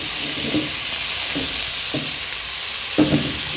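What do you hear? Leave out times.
Duck eggs and marinated pork frying in hot lard in a pan, with a steady sizzle.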